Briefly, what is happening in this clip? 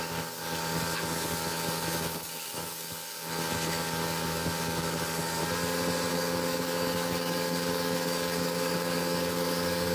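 An electric motor of detailing equipment running steadily.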